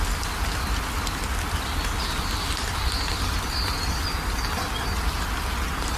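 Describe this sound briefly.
Steady rain falling.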